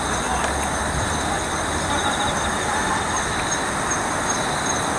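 Insects singing: a steady high trill, with a pulsing phrase about halfway through, over a low background rumble.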